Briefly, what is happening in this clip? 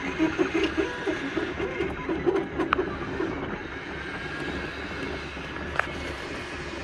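MakerBot 3D printer running a print.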